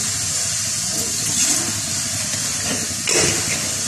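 Gas stove burner hissing steadily under a saucepan of milk being heated. A single sharp click about three seconds in.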